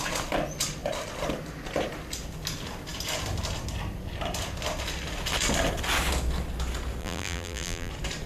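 Dogs moving about in and around a wire dog crate: irregular clicks, scrapes and rattles, busiest about five seconds in.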